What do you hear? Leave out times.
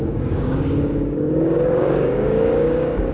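2012 Ford Mustang GT's 5.0 Coyote V8 running through long-tube headers, an off-road X-pipe with the resonators deleted and a Borla ATAK axle-back. The engine accelerates several times, its pitch rising and falling back at each gear change.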